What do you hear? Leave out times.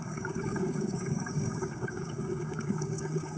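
Underwater sound of scuba divers breathing on regulators: a continuous rush and gurgle of exhaust bubbles.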